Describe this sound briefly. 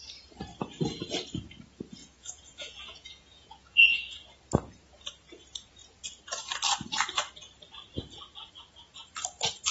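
Several rabbits crunching and chewing raw celery and cucumber, giving faint, quick crisp clicks that come in clusters.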